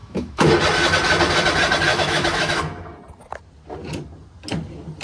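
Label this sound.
mower engine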